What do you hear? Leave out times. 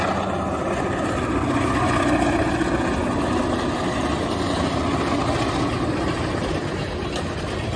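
Diesel freight locomotive passing.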